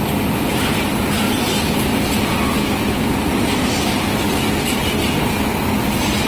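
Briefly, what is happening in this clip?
Continuous match-making machine running: a steady loud mechanical rumble and clatter from its chain of splint-carrying frames, with a steady hum underneath.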